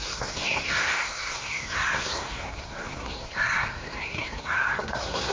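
Crows cawing, about five separate caws spread over a few seconds, over a steady hiss.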